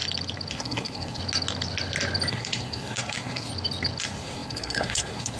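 Thin origami paper crinkling and crackling in short, irregular clicks as its flaps are handled and creased by hand.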